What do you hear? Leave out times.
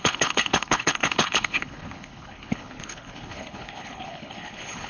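HPA-powered airsoft rifle (Echo1 SR16 with a Wolverine SMP drop-in kit) firing full-auto cover fire.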